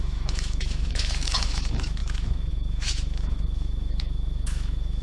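Small plastic bags of diamond-painting drills crinkling in a few short rustles as they are picked up and set down, over a steady low hum.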